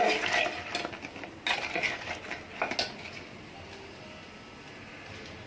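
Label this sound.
spoon and bowl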